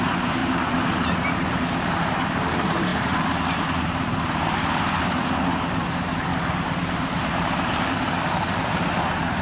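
Sikorsky H-60-type military helicopter hovering low over the sea, a steady drone of rotor and turbine noise, mixed with a steady wash of breaking surf.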